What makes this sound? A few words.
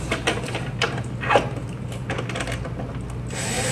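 cordless drill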